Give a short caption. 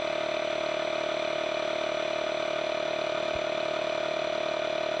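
DeWalt 20V cordless tire inflator's compressor running steadily as it pumps up a flat tractor tire toward a 14 psi preset, a constant mechanical hum with a high steady tone.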